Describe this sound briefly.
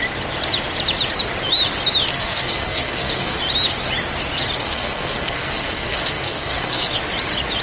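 Marsh ambience with many birds chirping and calling in short high notes.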